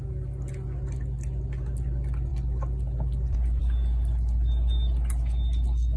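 A cat eating wet food from a plate: soft, irregular chewing clicks over a low steady hum.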